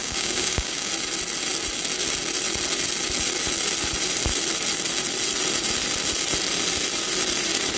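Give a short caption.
Stick-welding (SMAW) arc crackling steadily with scattered sharp pops as tack welds are laid on a steel pipe-to-flange joint.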